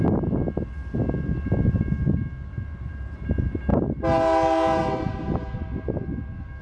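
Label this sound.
train horn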